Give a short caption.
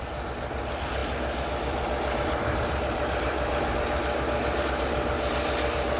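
EMD GP9 diesel locomotives, each with a two-stroke 16-cylinder 567 engine, pulling a loaded stone train, their engine drone growing steadily louder as they approach.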